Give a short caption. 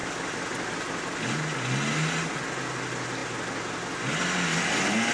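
Suzuki SJ 4x4's engine revved hard in three bursts, dropping back to a steady lower note between them, as the stuck vehicle spins its wheels in deep mud. There is a hiss of mud and water spray with each burst, and the last burst is the loudest.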